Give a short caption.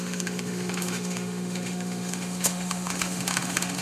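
NEC EM rotary-disc capsule counting machine running: a steady motor hum with a low tone and its overtones, broken by scattered sharp clicks of softgel capsules dropping through the chutes into amber bottles.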